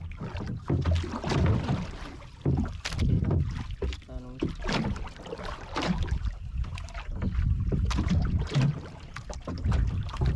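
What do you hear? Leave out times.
Wind buffeting the microphone and water slapping against the hull of a small outrigger boat, in uneven gusts and splashes.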